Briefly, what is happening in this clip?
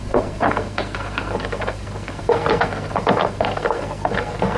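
Scattered knocks and clatter of a wooden board and other objects being handled on a desk.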